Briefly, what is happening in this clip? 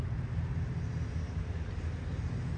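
Steady low rumble of outdoor background noise, with a faint steady hum on top.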